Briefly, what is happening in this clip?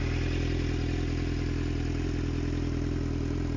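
2004 Suzuki GSX-R750's inline four-cylinder engine idling steadily.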